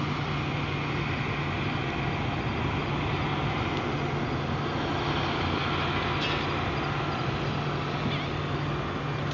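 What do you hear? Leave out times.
Steady low mechanical hum of distant industrial machinery carried across open water.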